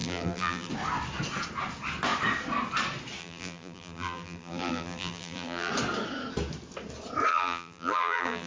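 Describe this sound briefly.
Shiba Inu puppies barking and yipping as they play-chase, with scuffling of paws on a wooden floor.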